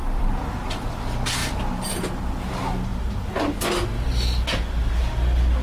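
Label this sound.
tool handling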